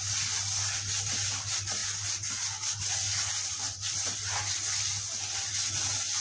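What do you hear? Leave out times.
Plastic-gloved hand kneading soft cookie dough in a glass bowl to work the cocoa powder in: the glove crinkles and rustles with small squishing crackles, over a steady low hum.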